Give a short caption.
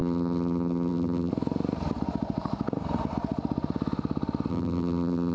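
2010 Yamaha WR250R dual-sport's single-cylinder four-stroke engine running at low revs with steady, rapid firing pulses as the bike moves off slowly.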